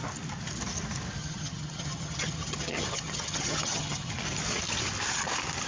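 Scattered rustles and clicks of dry leaves and grass as a macaque forages on the ground, with a denser, louder cluster about five seconds in, over a steady low outdoor rumble.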